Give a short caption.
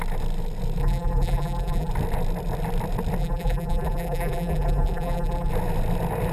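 Road and tyre rumble with chassis rattle from an engineless soapbox racer (bob-car) coasting downhill at speed, heard through a camera mounted on the cart.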